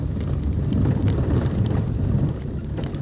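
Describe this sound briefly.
Car driving over a rough, rocky dirt track, heard inside the cabin: a steady low rumble of engine and tyres with frequent knocks and rattles as the car jolts over the bumps.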